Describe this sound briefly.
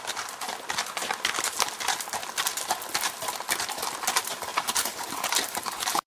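Hoofbeats of a horse walking on a rocky dirt trail, a steady run of clip-clops.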